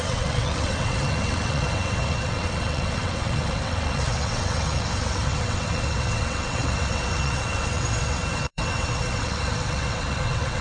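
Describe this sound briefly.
Long intermodal freight train of container and trailer flatcars rolling past a grade crossing.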